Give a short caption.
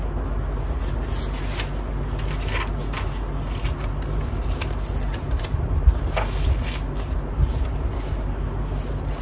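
Paper and card pages of a handmade junk journal being turned and smoothed by hand.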